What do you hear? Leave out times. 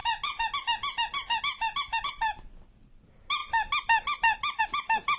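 Ferret dooking.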